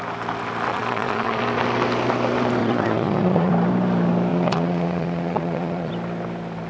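An engine passes by, growing louder over the first few seconds and fading toward the end, its hum dropping in pitch about three seconds in.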